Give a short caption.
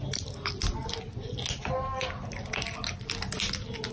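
Young macaque biting and chewing crunchy raw green vegetable stalks, with irregular sharp crunches.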